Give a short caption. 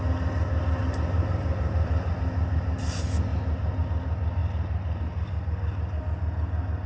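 BNSF diesel-electric locomotive passing close and moving away, its engine giving a deep, pulsing throb that slowly fades.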